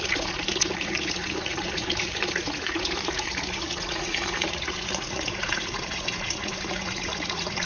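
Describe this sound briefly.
Dolphin statue fountain pouring a thin stream of water from its mouth into a garden pond, a steady splashing trickle.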